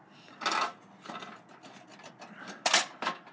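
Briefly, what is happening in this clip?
Vintage Buddy L pressed-steel toy truck being handled: a few clicks and metal-and-plastic clunks as its rear panel and body are moved.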